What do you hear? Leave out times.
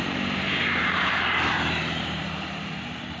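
Road vehicles passing one after another, each one's engine and tyre noise swelling and fading.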